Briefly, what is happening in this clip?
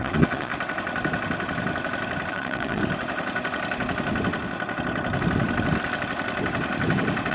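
Single-cylinder diesel engine of a walk-behind two-wheel tractor running steadily under load, dragging its cage wheels through a flooded rice paddy.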